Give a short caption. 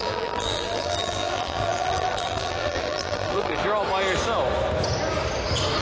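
A basketball bouncing repeatedly on a hardwood gym floor during play, with voices echoing around a large indoor hall.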